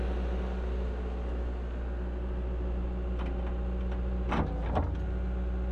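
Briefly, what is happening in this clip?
Terex PT-75 compact track loader's 71 hp Perkins diesel running steadily while its hydraulics work the loader arms, with a few sharp clanks.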